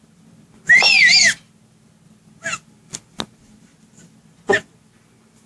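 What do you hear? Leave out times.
Young female Eurasian eagle-owl giving greeting calls.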